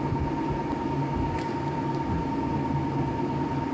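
Steady low mechanical rumble and hum with a constant thin high tone running through it, and a few faint clicks from a lipstick and its packaging being handled.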